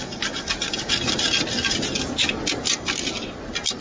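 Sand being shaken and sifted in a beach detecting scoop while a deep target is dug out: a quick run of gritty rattles and scrapes, thickest midway.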